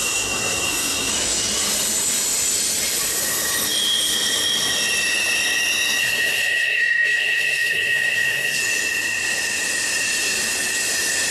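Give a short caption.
Steel wheels of a long freight train squealing against the rail as the cars round a curve. Several high, steady squeal tones come and go and overlap at different pitches, over the continuous rumble of the cars rolling by.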